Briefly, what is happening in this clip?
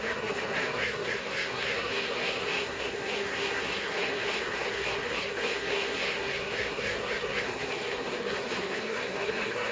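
A motor or engine running steadily.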